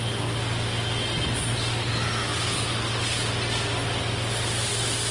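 A steady low mechanical hum over a constant wash of background noise, with one sharp click right at the start.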